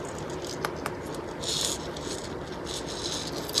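Fingernails picking and scratching at the catch of a small metal locket that won't open: a few faint clicks and a brief scratchy rustle about halfway through.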